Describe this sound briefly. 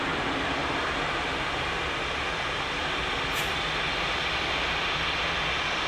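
Airbus A350-900 with Rolls-Royce Trent XWB engines landing.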